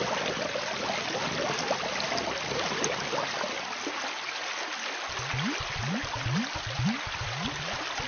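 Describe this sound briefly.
Aquarium water bubbling and gurgling.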